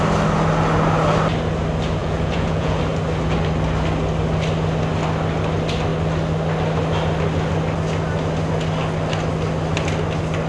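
Steady low drone of an idling diesel train engine, with the murmur of a crowd on the platform over it.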